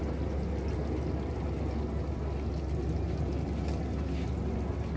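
Crab fry gravy bubbling and sizzling steadily in a large wok over a gas flame, with a constant low hum underneath.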